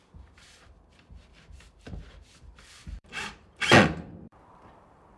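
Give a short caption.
Knocks and thunks from a painted wooden mailbox being handled and set down, with an aluminium sheet being fitted on its lid.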